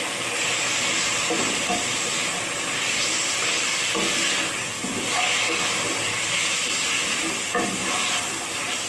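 Potatoes and peas sizzling in hot oil in a metal pan, stirred with a wooden spatula that scrapes and knocks against the pan a few times.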